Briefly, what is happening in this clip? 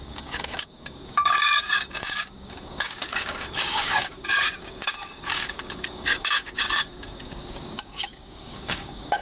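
Aluminium camping pot being handled and set on the pot supports of a gas canister stove.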